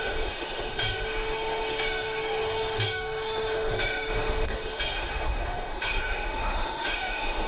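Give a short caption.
Temple aarti.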